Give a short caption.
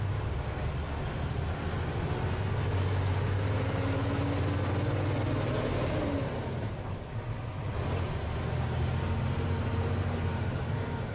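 Bus diesel engine heard from inside the cabin as the bus is driven through the terminal.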